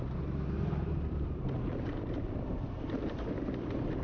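Yamaha Fascino scooter's single-cylinder engine running steadily while riding, with wind buffeting the microphone and a few brief sharp knocks.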